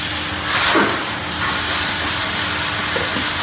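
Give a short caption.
Roasted coffee beans poured from a paper bag into an espresso grinder's hopper.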